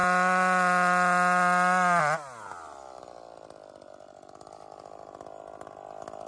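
Modified Echo 2511 chainsaw's 25cc two-stroke engine revved high and held steady. About two seconds in the throttle is released and the revs fall quickly to a quiet, steady idle.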